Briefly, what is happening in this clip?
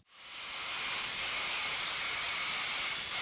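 Electric drill with a twist bit boring a hole through a thick steel plate: the motor whines up to speed and runs steadily, stops briefly.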